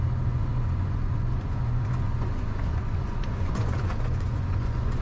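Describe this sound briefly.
Cargo truck's engine running with a steady low drone while the truck is driven along a rough dirt road.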